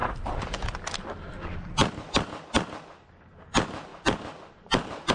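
Pistol shots fired in quick strings. Three shots come about one and a half seconds in, then a pair, then another pair, each shot a sharp crack with a short echo.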